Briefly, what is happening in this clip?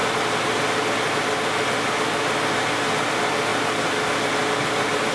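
2010 Toyota Camry's 2GR-FE 3.5-litre V6 idling steadily while warming up after a cold start, an even hum with a constant faint tone.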